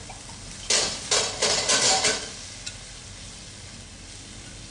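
Irish Mist liqueur poured into a hot pan of frying chicken and bacon for flambéing: a loud burst of sizzling about a second in, lasting about a second and a half, then the pan's steady frying sizzle.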